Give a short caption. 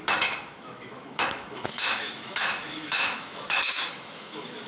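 Hand hammer striking red-hot steel on an anvil.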